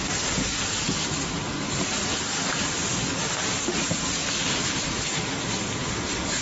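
Gathered fabric being handled and rustled by hand, with a few soft clicks.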